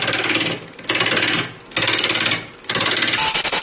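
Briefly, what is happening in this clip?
Wood lathe spinning a log blank while a hand-held turning tool cuts into it, throwing off shavings: four short loud cuts.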